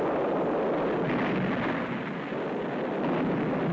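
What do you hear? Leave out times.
Rocket engine roaring at liftoff.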